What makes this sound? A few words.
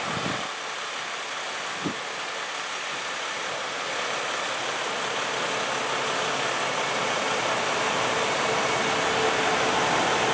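machinery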